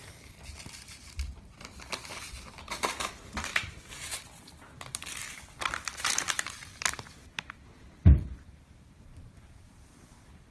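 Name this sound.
pouring grain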